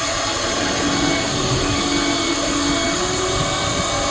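Electric deep-drop fishing reel winding in line with its rod tip bent under load, a steady motor whine over a hiss.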